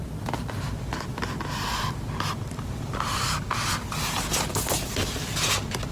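Paper rustling as a picture book is handled and a page is turned, with two sharp taps about five seconds in.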